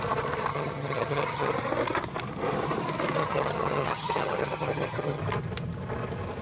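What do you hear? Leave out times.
Brushed 550 motor of a 1/14 RC monster truck whining up and down with the throttle as it drives over loose gravel, tyres crunching, with a couple of sharp knocks along the way.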